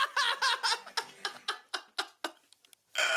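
A man laughing: a quick run of short, pitched 'ha' bursts that trails off over about three seconds, then one short breathy burst near the end.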